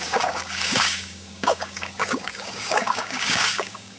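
Nipper (yabby) pump being plunged into wet tidal mud and emptied: several wet sucking and splashing bursts as mud and water are drawn up and spurt back out.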